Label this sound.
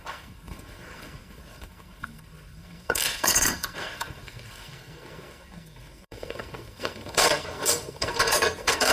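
drill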